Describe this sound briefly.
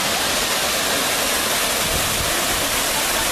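Rancheria Falls, a waterfall cascading over rock, giving a steady, unbroken rush of falling water.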